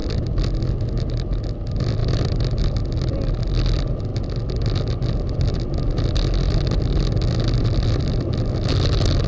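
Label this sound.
wind noise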